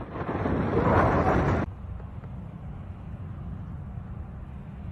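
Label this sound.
turboprop airplane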